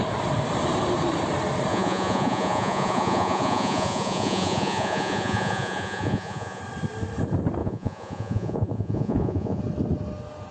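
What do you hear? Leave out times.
Passenger train passing close by: a loud rush of wheels and running gear.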